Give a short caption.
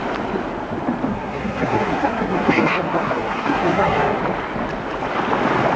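Wind buffeting the microphone over small waves washing in the shallows.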